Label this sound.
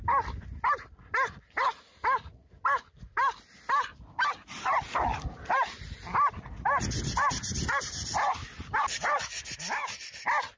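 dog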